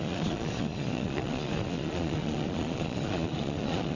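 R142 subway train running at speed through a tunnel, heard from inside the car: a steady, loud rumble of wheels on rail with a low, even hum.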